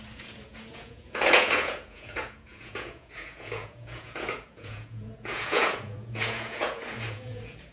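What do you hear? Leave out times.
Plastic courier mailer bag crinkling and tearing as it is ripped open by hand, with cardboard toothbrush boxes rustling and scraping as they are pulled out and handled. Irregular rustles throughout.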